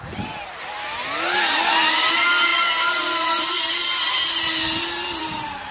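Electric ducted fans of an FV-31 Cypher VTOL RC jet spooling up for take-off: a whine of several tones at once rises in pitch over about a second and a half, then holds loud and steady as it flies, and falls off somewhat near the end.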